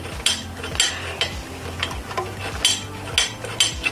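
Sharp metal clicks and taps, about seven of them at uneven intervals, as a metal rear brake master cylinder guard and its spacer are nudged by hand against the motorcycle frame to line up the mounting holes.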